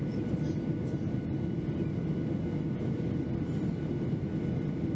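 Steady cabin noise inside a Boeing 737-800 in flight: a loud, even rumble of airflow and its CFM56-7B jet engines, heard from a window seat over the wing, with a faint steady whine on top.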